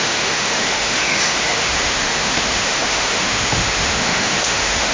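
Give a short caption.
A steady hiss of outdoor noise.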